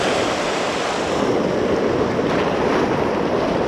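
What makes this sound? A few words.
surf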